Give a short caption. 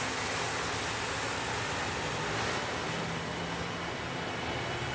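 JR Shikoku 2700 series diesel multiple unit pulling out under power: a loud, steady diesel drone whose low throb steps up in pitch as the train gathers speed.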